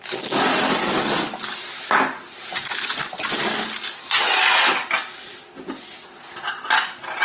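Hands handling metal euro lock cylinders and keys on a wooden table. Several long scraping or rustling sweeps come in the first half, then small metallic clicks and taps of keys near the end.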